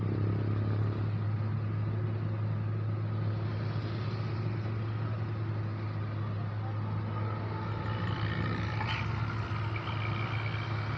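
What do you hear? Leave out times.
Diesel engine of a boulder-laden Hino 500 dump truck pulling slowly up a steep climb, a deep steady drone.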